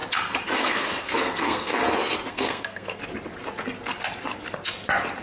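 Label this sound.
eating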